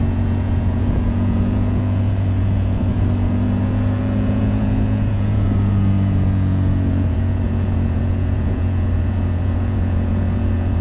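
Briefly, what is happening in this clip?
Triumph Tiger 850 Sport's three-cylinder engine running at fairly steady revs on the move, its pitch drifting gently up and down.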